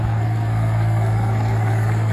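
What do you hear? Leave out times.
Fiat tractor's diesel engine running steadily under load while driving a rotary power harrow through the soil.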